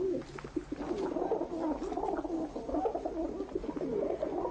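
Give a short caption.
Pigeons cooing.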